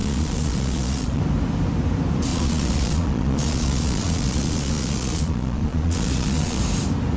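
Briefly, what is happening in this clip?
Gravity-feed air spray gun hissing as paint is sprayed in repeated passes.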